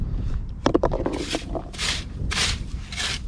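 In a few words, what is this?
rake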